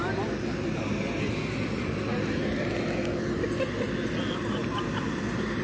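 A steady low motor drone runs throughout, with people talking indistinctly in the background, most clearly near the end.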